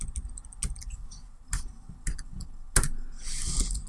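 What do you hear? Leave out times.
Laptop keyboard typing.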